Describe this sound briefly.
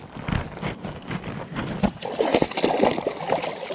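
Water splashing and sloshing as a hooked largemouth bass thrashes at the surface beside a kayak and is brought into the landing net.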